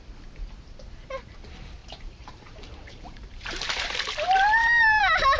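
A hooked largemouth bass thrashing and splashing at the water's surface, starting about two-thirds of the way in. Over the splashing comes a louder high cry that rises, then falls and wavers near the end.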